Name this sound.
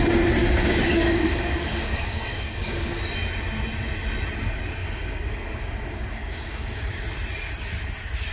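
freight train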